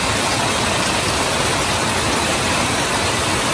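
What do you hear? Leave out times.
Heavy rain falling steadily, with water pouring off the roof eaves.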